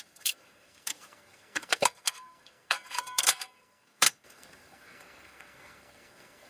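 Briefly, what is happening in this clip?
Metal panels of a folding firebox stove clinking and rattling as it is taken out of its stuff sack and set up: a run of sharp clicks and taps, one ringing briefly.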